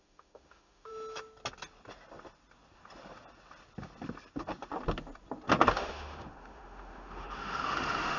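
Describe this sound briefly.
Sounds from a dashcam stopped at an intersection just after a minor collision.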